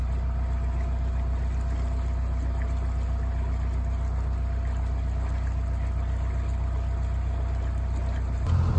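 Widebeam canal boat's diesel engine running steadily at cruising speed, an even low hum. About eight and a half seconds in, wind starts buffeting the microphone.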